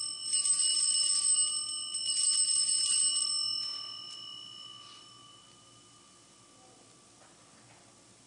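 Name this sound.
altar bell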